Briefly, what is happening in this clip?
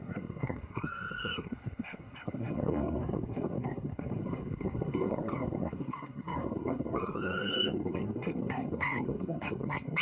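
Newborn puppies whimpering and squealing while being handled, in many short high cries that rise and fall.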